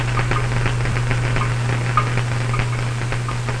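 A steady low hum with many faint, irregular crackling ticks.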